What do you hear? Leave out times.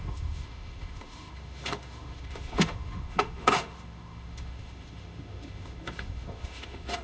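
Scattered metallic clicks, clinks and knocks of tools and loosened parts as a cast-aluminium intake piece is worked free and lifted out of a V8 engine.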